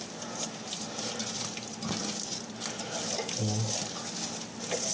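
Hand rubbing and patting brown sugar into the skin of a raw whole chicken in an enamelled cast-iron pot: faint soft pats and scattered small clicks.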